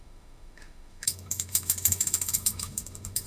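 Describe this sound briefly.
Ratchet wrench clicking in quick runs, with metal clinks and rattles, as the bolts at the centre of a cast-iron brake drum are tightened.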